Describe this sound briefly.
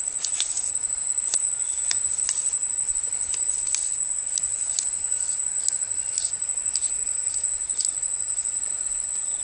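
An insect's steady, high-pitched continuous buzz, a single unbroken tone.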